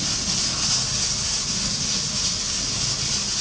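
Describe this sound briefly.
Cat purring with the microphone pressed into its fur: a low purr under a loud, steady rustling hiss of fur against the microphone.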